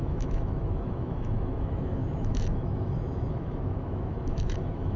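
Steady low road rumble of a car driving on an expressway, heard from inside the cabin through a dashcam microphone, with a few brief faint clicks or rattles about half a second, two and a half and four and a half seconds in.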